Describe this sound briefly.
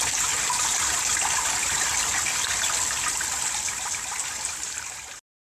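Rainwater running and trickling steadily in a forest stream after a spring rainstorm.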